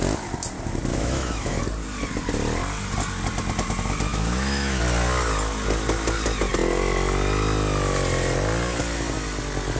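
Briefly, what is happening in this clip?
Trials motorcycle engines revving up and down in short bursts, their pitch rising and falling repeatedly as the bikes pick their way over rocks.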